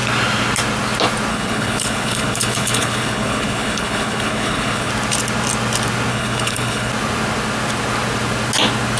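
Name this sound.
plastic parts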